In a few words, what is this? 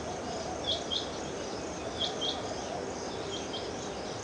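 bird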